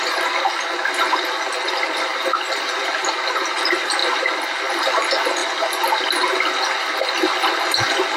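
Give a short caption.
Steady running and splashing water, a continuous rush dotted with many small droplet splashes.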